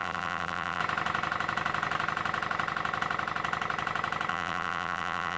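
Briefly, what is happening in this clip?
PMR 1880's steam drilling engine, a 1-inch-bore double-acting horizontal model steam engine, running unloaded on steam from its boiler: a rapid, even chuffing of exhaust steam, two beats to each turn of the flywheel.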